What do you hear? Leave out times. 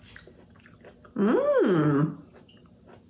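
A woman chewing a golden berry with faint wet mouth clicks.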